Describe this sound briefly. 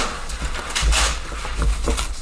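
Hockey trading cards being handled: small clicks and rustles as the stack is thumbed and squared.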